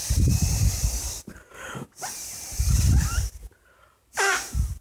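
Hard breaths blown through a blow pen marker, making a hissing spray of air with a windy rumble on the microphone, in two long blows of about a second and a half each. Near the end there is a short voiced sound and a soft thump.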